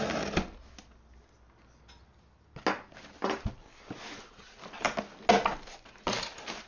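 A knife slitting the packing tape on a cardboard shipping box, then the box flaps being pulled open with rustling cardboard and a series of sharp knocks, the loudest about halfway through.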